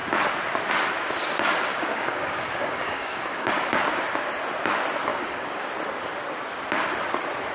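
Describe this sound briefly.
Fireworks display heard from a distance: aerial shells bursting as sharp bangs, about seven at irregular spacing, over a steady wash of sound.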